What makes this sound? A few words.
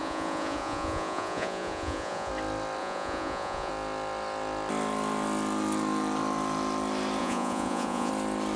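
sprayer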